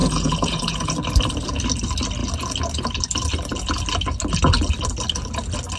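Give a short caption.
Water poured from a plastic jug into the open PVC tee of a heat pump air handler's condensate drain, running down through the trap to flush the line.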